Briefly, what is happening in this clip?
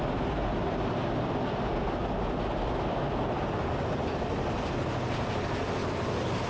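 Big Thunder Mountain Railroad mine-train roller coaster running on its track, heard from a rider's car: a loud, steady noise of the train in motion.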